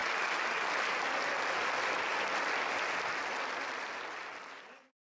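A large crowd applauding, steady dense clapping that fades out near the end and stops.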